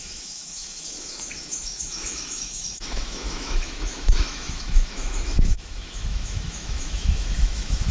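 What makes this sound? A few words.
footsteps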